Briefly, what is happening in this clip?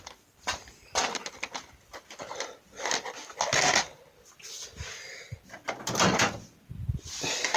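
Irregular handling noise, rustling and clatter as a plastic bowl is set inside a microwave oven.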